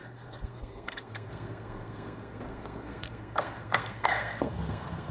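Wall rocker light switches clicking as they are flicked, several clicks in the second half, over a steady low hum.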